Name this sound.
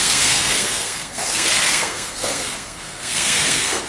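masking tape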